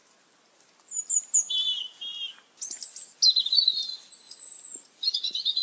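Asian glossy starling calling: several short phrases of high, sharp chirps and whistled notes, starting about a second in.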